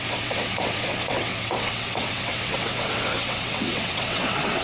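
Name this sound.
knife chopping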